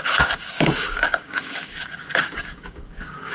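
Small cardboard box and its packing being handled and pulled apart: scraping, rustling and a few sharp taps, the loudest two about half a second in.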